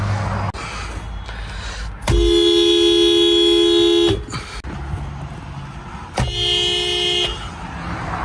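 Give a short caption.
Toyota car horns sounded from inside the cabin, each honk two notes together.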